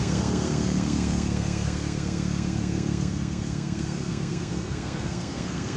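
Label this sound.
engine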